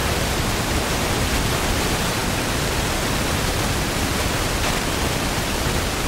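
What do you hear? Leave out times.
Steady, even hiss with nothing else on it: recording noise such as tape hiss.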